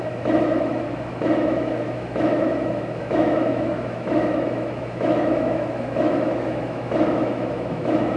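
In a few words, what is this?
drums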